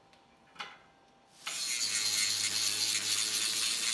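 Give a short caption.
Scattered short knocks and clanks of steel parts being handled on the workbench.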